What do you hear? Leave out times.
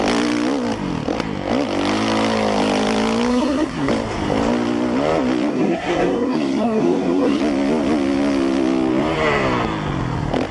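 Dirt bike engine revving up and down over and over as the rider rolls the throttle on and off along a bumpy dirt trail, with short knocks and rattles from the bike over the rough ground.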